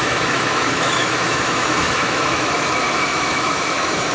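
Bee vacuum running steadily, used to suck loose honey bees out of a cluster.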